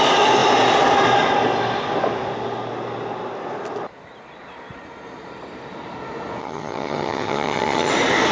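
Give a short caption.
A TransPennine Express class 802 passenger train passes at speed, its rushing wheel-and-rail noise with a steady hum fading as it goes away.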